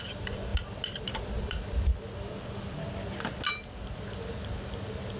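A metal ladle clinking against ceramic udon bowls about a dozen times, sharp and irregular, the loudest near the end of the clinking, as the bowls are dished up. After the clinks stop, only a steady low kitchen background noise is left.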